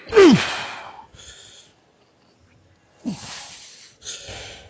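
A man's forceful voiced exhales, each falling sharply in pitch like a heavy sigh or grunt, a loud one about half a second in and a weaker one past the middle, with softer breaths between.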